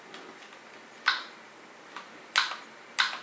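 Buttons on a LEGO Mindstorms EV3 brick being pressed, giving about five short, sharp clicks at uneven intervals, the clearest in the second half.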